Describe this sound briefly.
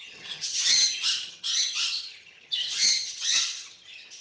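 A flock of caged budgerigars chattering and squawking, a dense stream of short, high, repeated calls, with a few sharp clicks among them.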